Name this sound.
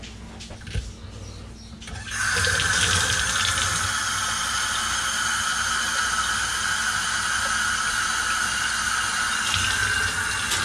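faucet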